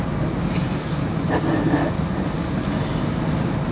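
Motorized rotating display turntable running with a steady low hum.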